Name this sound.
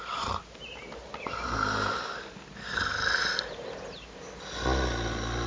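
snoring person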